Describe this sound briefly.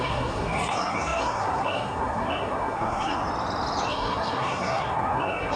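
Small birds chirping and tweeting in short repeated calls over a faint, steady outdoor background hiss.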